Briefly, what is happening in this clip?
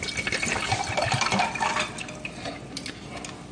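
Water running or being poured and splashing, with many small ticks and drips throughout.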